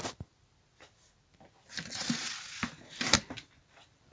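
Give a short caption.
Handling noise from a turbocharger cartridge and its packaging on a cardboard-covered table.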